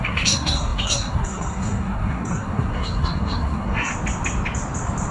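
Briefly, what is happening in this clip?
Small songbirds chirping in trees and hedges: short high notes in quick groups of three or four.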